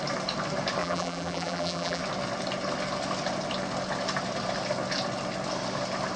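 Pot of sliced cabbage in tomato sauce simmering on the stove: a steady bubbling hiss with occasional small pops over a faint low hum.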